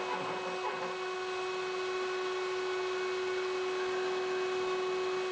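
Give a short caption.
CNC milling machine's router spindle running with a steady high whine.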